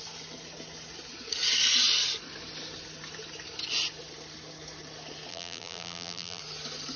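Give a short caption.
Runoff water rushing steadily down into a cleared storm drain.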